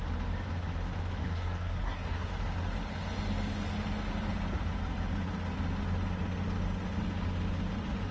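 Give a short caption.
Heavy diesel engines running steadily: a log truck idling and a log loader working, a deep, even drone. A few faint knocks and clunks sound through it as the loader's grapple lifts logs off the trailer.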